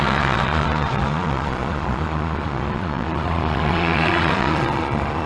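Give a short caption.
Steady road, tyre and engine noise inside a car driving at motorway speed.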